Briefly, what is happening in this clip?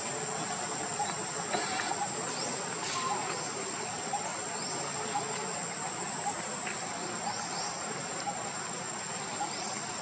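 Outdoor ambience dominated by a steady, high-pitched insect drone.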